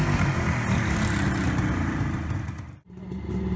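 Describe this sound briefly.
Suzuki GT750's liquid-cooled 738 cc two-stroke three-cylinder engine idling.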